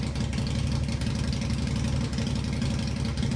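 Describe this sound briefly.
Aprilia RSV 1000 Mille R 998 cc V-twin motorcycle engine, installed in a drag van, started for the first time.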